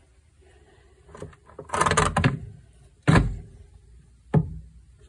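A hollow rock-style reptile hide being handled: rustling and scraping for about half a second, then two sharp knocks over the next two seconds as it is bumped and set down.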